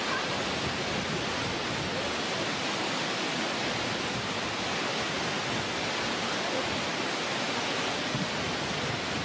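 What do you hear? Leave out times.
Steady rushing noise of a waterfall, a wide curtain of water pouring into a rocky pool.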